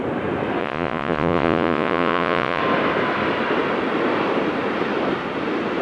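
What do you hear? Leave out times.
An airliner passing close on arrival.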